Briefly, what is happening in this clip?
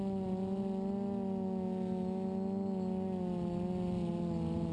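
DJI F450 quadcopter's brushless motors and propellers whining in flight, heard close up from on board. The pitch holds steady.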